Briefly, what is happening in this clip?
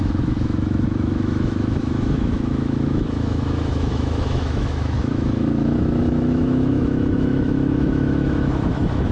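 A motor vehicle's engine running steadily.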